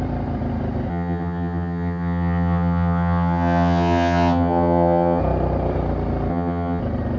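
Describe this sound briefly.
Yamaha V-Star XVS650's air-cooled V-twin running under a rider.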